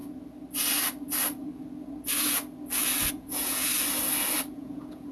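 Paasche VL airbrush spraying paint in about six short hissing bursts as the trigger is pressed and released, the last about a second long, over a steady low hum.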